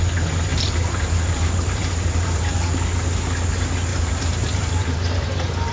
Viraksaare, Estonia - evening sounds around summerhouses
birds, voices, door slams, tin roof snaps, bushcrickets
Paide vald, Järva County, Estonia, 10 July 2010